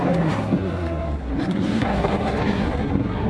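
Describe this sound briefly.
Nissan VG30 3.0-litre V6 truck engine running under load as the truck crawls over a rough trail, its pitch shifting up and down over a steady rough rumble and rattle of the truck jolting.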